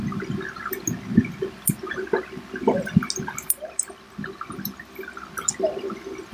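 Chewing and wet mouth sounds of people eating fried snacks by hand, with scattered sharp clicks and light taps.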